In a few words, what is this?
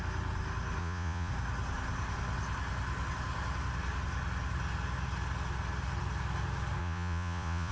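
vehicle engine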